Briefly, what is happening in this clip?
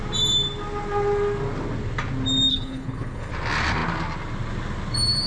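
A sliding gate being pushed open along its track.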